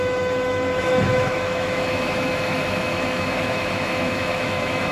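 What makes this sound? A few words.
inverter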